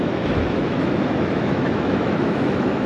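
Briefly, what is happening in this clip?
Steady roar of ocean surf breaking on the beach, mixed with wind rushing over the microphone.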